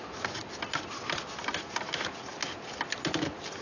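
Irregular sharp clicks and taps from a plastic PVC heater union nut being turned on by hand, with a quick cluster of clicks near the end.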